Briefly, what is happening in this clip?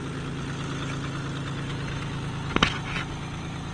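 Detroit Diesel 6V92T two-stroke V6 turbo diesel running on a test stand.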